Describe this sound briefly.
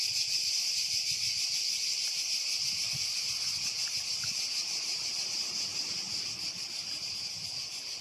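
Chorus of cicadas singing steadily.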